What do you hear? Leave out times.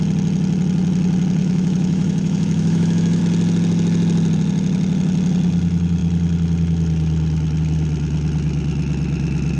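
Ski race boat's engine running at low speed.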